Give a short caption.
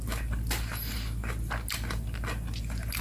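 Eating okonomiyaki: faint crunchy clicks of chewing mixed with a metal fork cutting the pancake in its paper box.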